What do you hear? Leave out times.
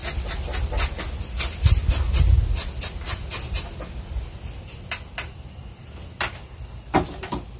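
A bamboo chopstick jabbing and working gritty bonsai soil and red river rock down around the roots in a pot. It makes irregular light clicks and scratches of grit, with a few sharper knocks.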